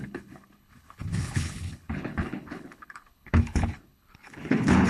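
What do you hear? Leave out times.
Plums tipped from plastic buckets tumbling into a large hollow plastic barrel in several separate pours, with sharp thunks of the buckets knocking against the barrel.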